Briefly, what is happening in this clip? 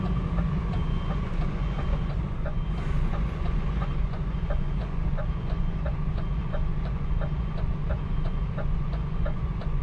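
A truck's reversing alarm sounds a steady series of short high beeps as the truck backs up, over the steady hum of its running engine.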